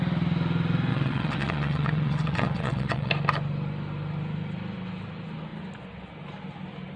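An engine running steadily with a low, pulsing hum, fading away about five and a half seconds in; a few light clicks and taps around the middle.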